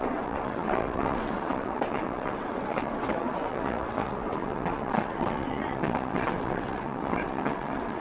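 Tramcar running along the track, heard from on board: a steady rumble of wheels on rail, with irregular clicks and knocks as the wheels pass over the rail joints.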